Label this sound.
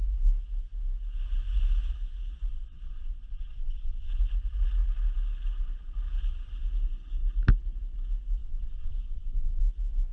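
wind noise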